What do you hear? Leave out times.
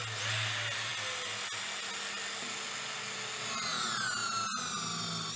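Electric hand drill mounted in a drill press stand, its motor whining and wavering in pitch as the bit is fed into a metal bar.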